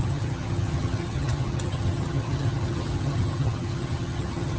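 Steady low kitchen hum by a lit gas burner, with a few faint crinkles from a plastic packet as dry odong noodles are shaken into a pot of boiling soup.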